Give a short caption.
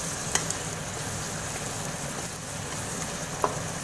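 Chopped onions, curry leaves and whole dried red chillies frying in hot oil with ginger-garlic paste, sizzling steadily as a spatula stirs them around the pan.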